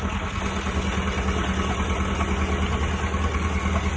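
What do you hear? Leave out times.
Komatsu D20P bulldozer's diesel engine running steadily.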